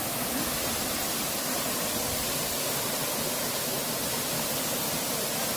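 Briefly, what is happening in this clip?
Two waterfalls pouring down a rock face into a pool: a steady, even rush of falling water.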